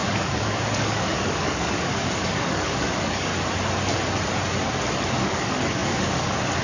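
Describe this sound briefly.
Steady rain falling on the leaves of dense trees: an even, unbroken hiss.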